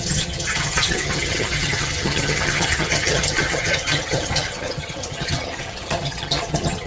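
Water poured from a plastic bottle into a glass measuring pitcher, a steady splashing pour that stops near the end. Two sharp knocks follow just before the end.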